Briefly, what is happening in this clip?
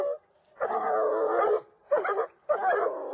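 Young coonhound barking and bawling without let-up at a raccoon held in a live trap, loud short barks mixed with longer, wavering bawls.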